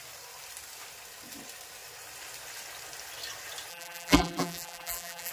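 Ground masala paste sizzling steadily in hot oil in a kadhai, with two sudden loud sounds in the last second and a half.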